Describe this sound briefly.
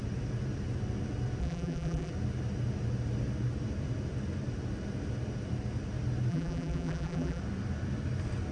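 Steady, loud in-cabin rumble of the Boeing 787-10's General Electric GEnx jet engines and airflow, with faint steady tones above it.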